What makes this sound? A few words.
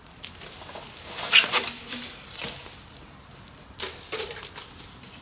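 rake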